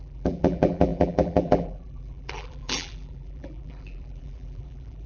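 Metal spoon stirring hydroponic nutrient solution in a plastic pitcher, clinking against the sides in a quick run of about six strokes a second. Two louder separate knocks follow about a second later.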